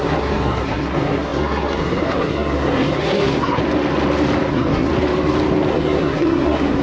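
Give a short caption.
Outboard motor running steadily as a small boat trolls through choppy water, with water rushing along the hull and wind buffeting the microphone. Louder splashes of water come now and then.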